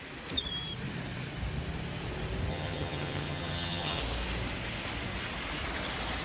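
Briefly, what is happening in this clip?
Vehicles driving past on a wet street in typhoon wind and rain, a steady rush of tyres on the wet road with wind noise.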